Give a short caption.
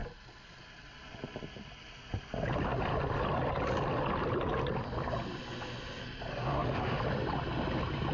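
Scuba diver breathing through a regulator underwater.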